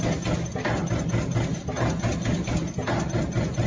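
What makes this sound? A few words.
turret punch press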